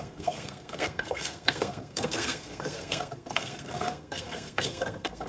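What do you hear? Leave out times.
A wooden spoon stirring and scraping rice cakes coated in oily chili seasoning around the inside of a pot, in irregular strokes with light knocks of the spoon against the pot.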